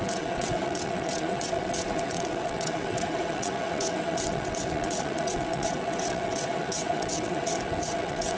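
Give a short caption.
A steady mechanical hum with hiss and several held tones.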